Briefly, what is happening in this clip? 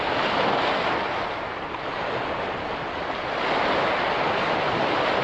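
Small waves washing onto a shore.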